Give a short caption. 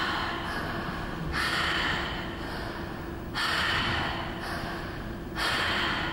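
Contemporary chamber ensemble making soft, unpitched, airy noise sounds.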